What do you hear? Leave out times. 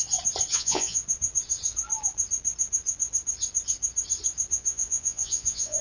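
A cricket chirping steadily.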